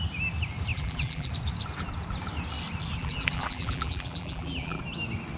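Songbirds chirping and singing, many short repeated calls and quick sweeping notes, over a low steady rumble.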